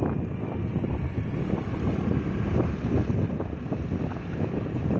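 Wind buffeting the microphone over the steady engine and road noise of a motorcycle being ridden along a paved road.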